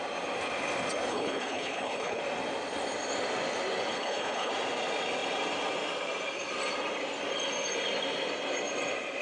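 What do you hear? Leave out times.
Steady din of a busy exhibition hall full of running radio-controlled model trucks and excavators, with short high whines from small electric motors now and then.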